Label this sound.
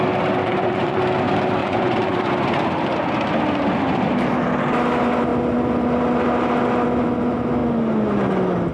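combine harvester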